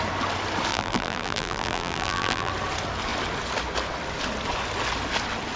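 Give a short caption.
Water splashing from a swimmer's front-crawl arm strokes and kicks: a steady wash of water noise broken by frequent small slaps and splashes.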